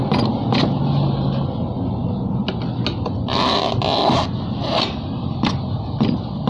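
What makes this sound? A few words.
tyre lever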